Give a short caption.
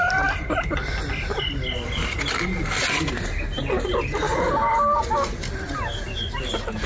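Hens clucking and giving short calls, in two bouts, with a couple of sharp taps.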